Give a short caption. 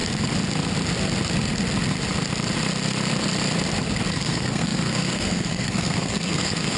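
Dirt-track race car's engine running hard at racing speed, a loud steady drone heard from inside the cockpit.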